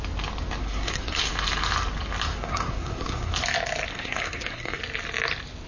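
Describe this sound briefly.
Water poured from a kettle into a ceramic cup over a drip-bag coffee.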